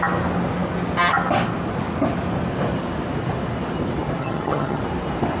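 Siemens light-rail train of the San Diego Trolley rolling past at low speed, with a steady running hum and irregular sharp clacks and knocks from the wheels over the rail joints. The clacks cluster about a second in.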